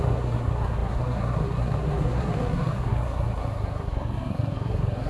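Bajaj Dominar 400's 373 cc single-cylinder engine running steadily under way in fourth gear, with a freshly replaced clutch plate. Its level eases off a little in the second half.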